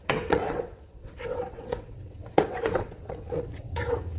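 Metal spoon stirring chopped okra and meat in a soup pot, with irregular clinks and scrapes of the spoon against the pot and soft wet stirring between them.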